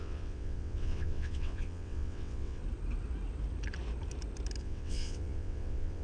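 Steady low outdoor rumble with no clear source, with a few faint ticks in the middle and a brief hiss a little before the end.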